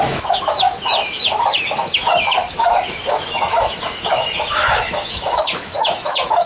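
Chick giving repeated high-pitched chirping distress peeps, louder and faster in the last two seconds, over chickens clucking. It is the distress call that brings a hen to the rescue.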